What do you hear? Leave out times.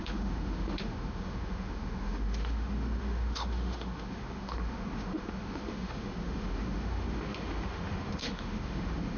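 Close-miked chewing of a green macaron.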